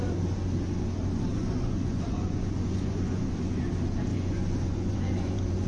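A steady low hum over a constant rushing noise, unchanging throughout, with faint voices in the background.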